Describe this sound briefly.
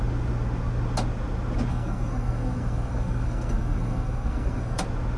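Steady low hum and rumble inside a passenger train car as it stands and starts to creep out of a station.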